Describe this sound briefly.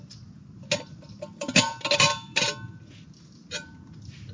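Metal camping cookware being handled: a small pot and its lid clink and clank against each other and against the gas stove. The strikes ring briefly.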